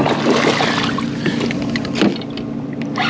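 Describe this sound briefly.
Spinning reel being cranked while fighting a hooked speckled trout, with several sharp knocks from the rod and reel being handled against the kayak, over a steady low hum.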